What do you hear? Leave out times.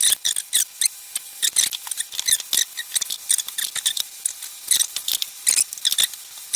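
Woven glass-fibre cloth and plastic sheeting being handled and cut with scissors: a dense, irregular run of crisp crinkles and snips.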